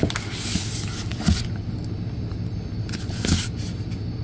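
Books being handled: a rustle of thin paper pages for about the first second and a half, with soft knocks about one and a half seconds in and again near three and a half seconds as a book is moved and the Bible is settled open.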